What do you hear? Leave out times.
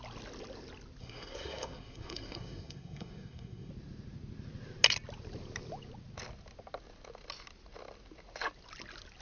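Shallow stream water sloshing and trickling as hands grope underwater along the bank, with scattered small clicks, scrapes and rustles of grass and branches close to the camera.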